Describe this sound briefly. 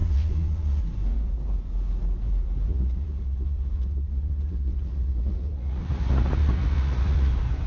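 Wind buffeting the microphone of a camera mounted on the outside of a moving car, over a low rumble of the car driving along a snowy road.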